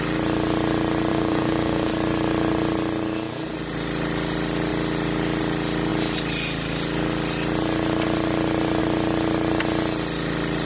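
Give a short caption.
Large homemade circular saw bench ripping a thick block of old waru (sea hibiscus) timber lengthwise into boards, the blade and its drive running loud and steady.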